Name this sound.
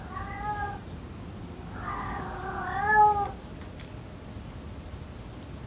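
cat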